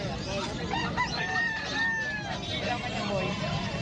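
Many caged birds chirping and calling together. About one and a half seconds in, one long drawn-out call lasts about a second.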